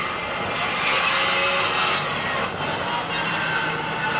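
Racing car engines running on the circuit, with engine notes rising and falling over a steady wash of noise.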